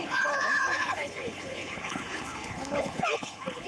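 Young children shouting and calling out as they run in a game of tag, with a high drawn-out call about a second long near the start.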